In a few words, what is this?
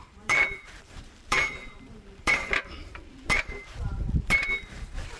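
hammer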